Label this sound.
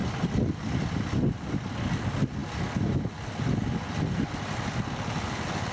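tractor engine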